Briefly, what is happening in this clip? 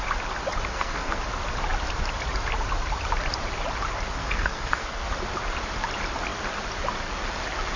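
Steady trickle of water flowing in an irrigation canal, with many small splashy ticks over a low, even rumble.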